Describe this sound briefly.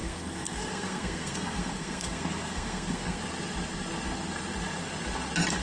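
Pan of water at a rolling boil on a gas burner, with glass noodles boiling in it: a steady bubbling.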